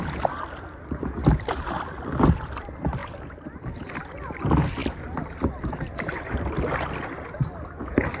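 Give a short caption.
Small waves lapping and slapping irregularly against the hull of a stand-up paddleboard.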